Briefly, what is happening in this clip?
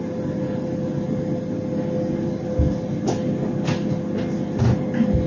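A steady kitchen appliance hum, with a few sharp knocks of a kitchen knife on a wooden chopping board as a pepper is sliced.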